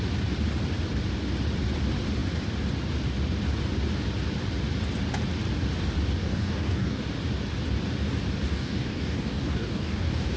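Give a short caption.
Detroit Diesel 8V92TA two-stroke turbocharged V8 in a Wanderlodge RV bus, newly fitted with four new pistons and liners, pulling steadily at highway speed. It is heard from inside the cab as a steady low drone mixed with tyre and wind noise.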